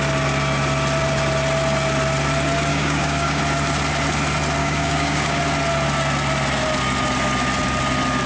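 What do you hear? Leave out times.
Yanmar tractor's diesel engine running steadily under load, its pitch wavering only slightly, as it drives its steel cage wheels through deep paddy mud to break it up.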